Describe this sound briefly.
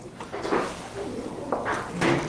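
Tableware clinking and tapping during a meal: a series of short, sharp clicks of chopsticks and dishes.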